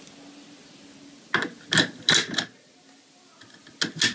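Car seat-belt buckle clicking as its red release button is pressed: a quick run of four sharp clicks about one and a half seconds in, then three more near the end.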